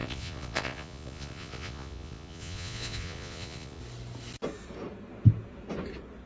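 A steady low hum with a few light clicks. After a cut it turns quieter, with soft taps and one sharp knock about five and a half seconds in as a hand handles a glass storage jar.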